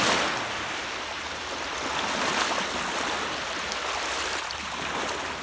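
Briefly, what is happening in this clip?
Small sea waves breaking and washing over a shallow sandy shore.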